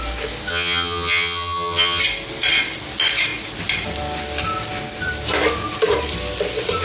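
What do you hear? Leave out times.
Chopped garlic sizzling as it drops into hot cooking oil in a non-stick saucepan over medium heat.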